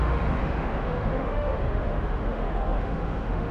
my window, pomorska 18, Lodz
pomorska 18, Lodz